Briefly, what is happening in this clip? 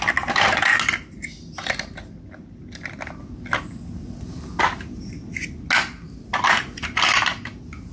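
Large plastic Mega Bloks building blocks being handled: irregular clicks and short clatters as blocks are pressed onto a toy train base and picked from a pile.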